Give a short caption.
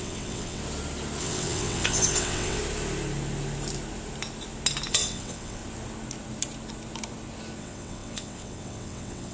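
Scattered metal-on-metal clinks and knocks from the gear housing and spindle of an angle grinder's gear head being handled and set on a steel pipe.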